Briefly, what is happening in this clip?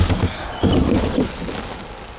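BMW S 1000 XR four-cylinder engine held flat out at top speed in sixth gear, a steady engine note under heavy wind roar.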